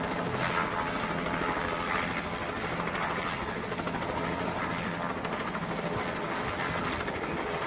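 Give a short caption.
Two-bladed light helicopter flying low overhead.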